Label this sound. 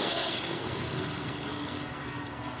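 hose water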